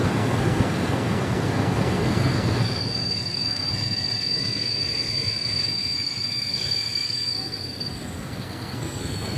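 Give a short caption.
Train running on the rails.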